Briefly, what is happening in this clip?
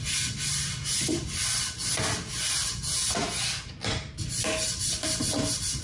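Hand rubbing an adhesive build-surface sheet down onto a 3D printer's heated bed, smoothing it into place.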